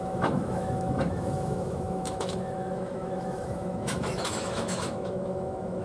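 EF63 electric locomotive standing with its onboard machinery running: a steady hum of several tones, with a few sharp clicks and a brief hiss about four seconds in.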